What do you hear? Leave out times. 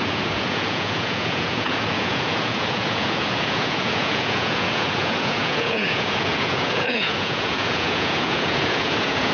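Steady rush of muddy floodwater running through landslide rubble.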